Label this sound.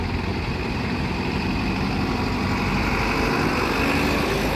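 truck engine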